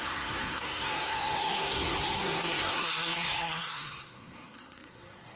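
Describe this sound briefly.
Racing motorized bicycle's small engine buzzing past at full throttle.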